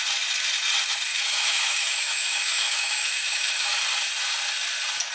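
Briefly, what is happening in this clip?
Drill press spinning a circular saw's motor armature while a hand-held steel blade scrapes against its turning end.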